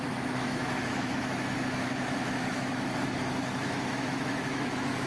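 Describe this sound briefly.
Tractor diesel engine running steadily at constant speed, driving a groundnut thresher, whose drum and blower run as groundnut plants are fed in. A steady, even drone with no change in speed.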